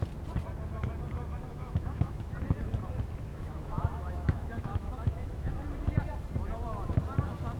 Soundscapes > Urban
Soccer Practice and Church Bells
Local soccer field during practice with players shous, ball kicks and background chatter. After few minutes church bell ring close by, blending naturally with the outdoor atmosphere. Recorded on Zoom H4n Pro (stock mics)
ambience, bells, church, field, football, kids, outdoor, play, practice, reverb, shouting, soccer